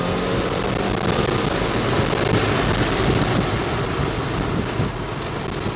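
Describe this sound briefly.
2010 Ford Flex's twin-turbo EcoBoost V6, heard from inside the cabin, accelerating.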